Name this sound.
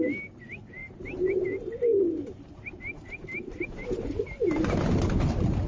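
pigeons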